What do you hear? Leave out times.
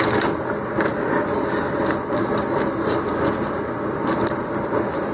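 Crinkling and rustling of a thin plastic model-rocket parachute as it is taken out of its clear plastic package and unfolded by hand.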